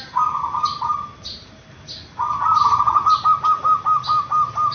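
Zebra dove (perkutut) cooing: a short phrase about half a second in, then a longer, louder phrase from about two and a half seconds in that ends in a quick run of clipped coos. A higher-pitched bird chirp repeats roughly every half second behind it.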